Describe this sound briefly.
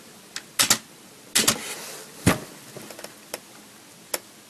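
Scattered sharp clicks and taps at a computer desk, like keyboard or mouse clicks, eight or nine of them at uneven intervals with quiet between.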